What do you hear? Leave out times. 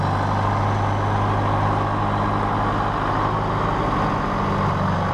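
John Deere 5101E tractor's 4.5-litre PowerTech diesel engine running as the tractor is driven around. Its note steps up and down several times, and a faint high whine dips and rises as it passes.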